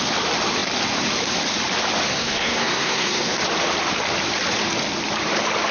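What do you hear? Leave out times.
Choppy lake water lapping and splashing in small irregular slaps.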